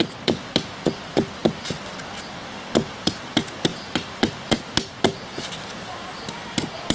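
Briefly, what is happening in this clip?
Ultranatura fiberglass-handled hand hatchet chopping into a stick braced upright on a wooden stump.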